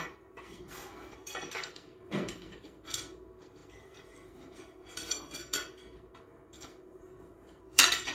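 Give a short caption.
Metal parts of an A442F automatic transmission clinking and clanking as it is dismantled by hand.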